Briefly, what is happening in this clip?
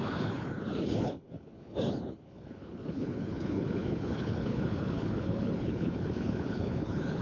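Propane roofing torch burning with a loud, steady rushing noise as its flame melts the underside of a torch-down roofing membrane roll to fuse it to the roof.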